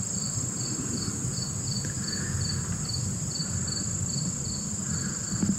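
Outdoor insect chorus of crickets or katydids: a steady high-pitched drone with a separate chirp repeating about three times a second, over a faint low rumble.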